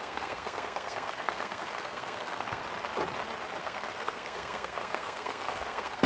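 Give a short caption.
Steady rain falling on tent fabric, heard from inside the tent.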